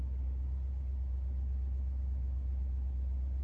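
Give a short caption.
1960 Ford Thunderbird's 352 cubic-inch (5.8 L) V8 idling steadily with a deep, even low rumble.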